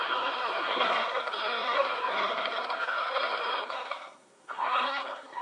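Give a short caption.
Small electric motor and gear drivetrain of a Kyosho Mini-Z Overland H2 Hummer RC car whining.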